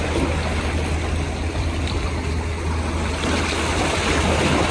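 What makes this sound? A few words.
ocean surf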